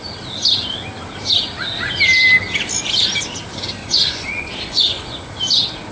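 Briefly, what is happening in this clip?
Goldfinches twittering and calling: a faint, busy run of short high chirping notes that goes on throughout.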